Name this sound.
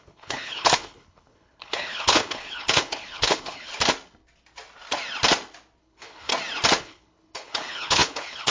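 gunfire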